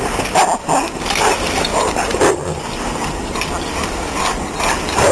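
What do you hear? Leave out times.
Dogs barking in rough play: a handful of short, sharp barks spaced through the stretch, over a steady low rumble.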